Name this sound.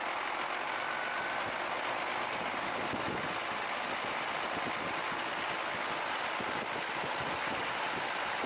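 diesel engine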